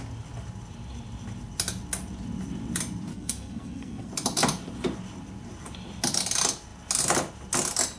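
Plastic door trim of a car door being worked loose by hand: scattered light clicks, then four short, louder scraping rubs near the end as the panel and its clips are pried and shifted.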